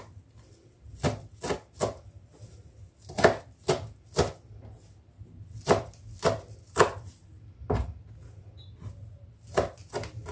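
Kitchen knife chopping fresh parsley on a plastic cutting board: uneven knocks of the blade on the board, often two or three in quick succession, then a short pause. The coarsely chopped parsley is being minced finer.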